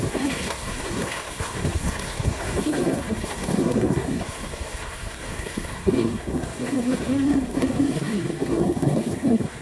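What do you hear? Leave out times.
Small radio-controlled boat's motor whining as it runs across the water, throwing spray. Wind buffets the microphone throughout.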